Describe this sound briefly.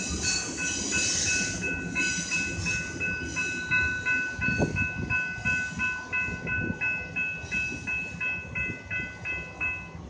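Freight train's covered hopper cars rolling over the rails through a grade crossing.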